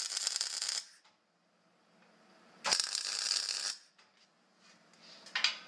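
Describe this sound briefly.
Steel fabrication at the bench.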